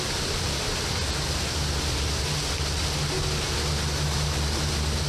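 A steady, even rushing noise, with a low rumble that grows stronger in the second half.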